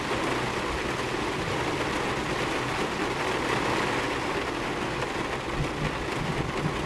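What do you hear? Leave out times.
Heavy rain and wind beating against a car, heard from inside the cabin.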